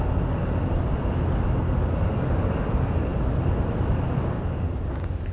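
Steady, low city ambience of distant traffic, fading slightly toward the end, with a few faint clicks near the end.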